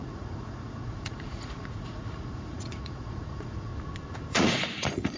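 A single shot from a Barrett .50 BMG rifle about four and a half seconds in: a very loud sharp crack with a short rumbling tail. A fainter second crack follows about half a second later, and only steady low background noise comes before the shot.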